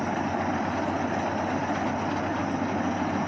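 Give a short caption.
Yanmar AW82V rice combine harvester running steadily as it cuts through standing rice. It grows louder as it approaches.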